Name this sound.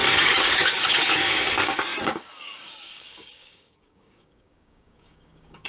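electric drill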